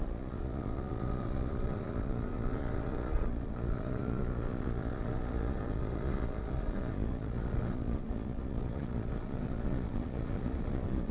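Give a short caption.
Yamaha R15 motorcycle's single-cylinder engine accelerating.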